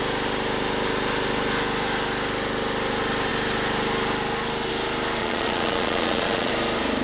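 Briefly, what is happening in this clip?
Lawn tractor engine running steadily at a constant speed.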